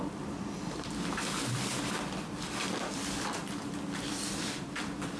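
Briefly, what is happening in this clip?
Plastic packaging rustling and crinkling in irregular bursts as a furry costume is pushed and folded into a clear plastic zip-up bag.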